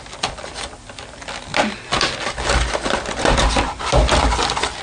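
Packaging of a trading-card collection box being opened and handled: irregular clicks, taps and crinkles of cardboard and plastic. There are some dull thumps around the middle.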